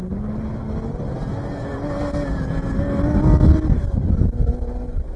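Land Rover Defender-based off-road race truck accelerating past on a dirt track, its engine climbing steadily in pitch. It is loudest a little past three seconds in as it passes closest, then drops to a lower pitch and fades as it pulls away.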